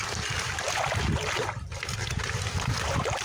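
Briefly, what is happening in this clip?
Wet water hyacinth leaves and stems rustling and crackling as they are pulled by hand out of a net, with water trickling and splashing off the roots.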